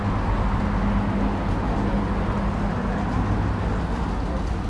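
Steady low rumble of vehicle engines, with a faint even hum underneath.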